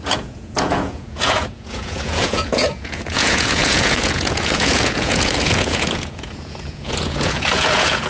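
A plastic bag of potting mix being handled, crinkling and rustling in irregular bursts, loudest in the middle of the stretch and again near the end.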